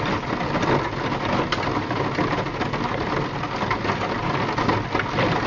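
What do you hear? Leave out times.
Steady rain falling, fairly quiet, with scattered single drops ticking on a surface.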